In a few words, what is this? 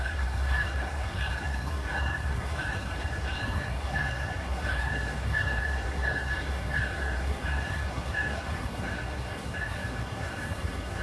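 locomotive bell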